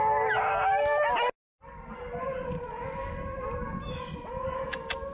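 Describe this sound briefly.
A pack of beagles howling and bawling in long, held notes, loud and close. After a sudden cut the hounds are heard fainter and farther off, still baying steadily.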